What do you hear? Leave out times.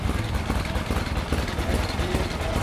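Avinton motorcycle's air-cooled V-twin engine idling steadily with a low, even pulse and no revving.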